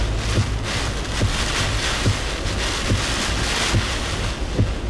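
Hurricane-force wind and heavy rain beating on a vehicle, heard from inside the cab: a loud steady rush with a deep rumble. A short low thump repeats a little more than once a second.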